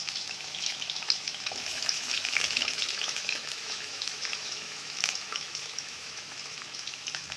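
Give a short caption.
Fresh-cut potato sticks deep-frying in hot ghee.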